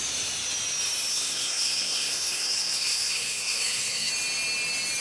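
Sukhoi Su-30MKI fighter's twin jet engines running as it taxis: a loud, steady rush with a high whine of several tones that slowly falls in pitch.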